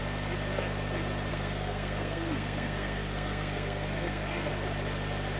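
Steady low hum and hiss of an old analog camcorder tape recording, with a thin constant whine above it and faint distant voices now and then.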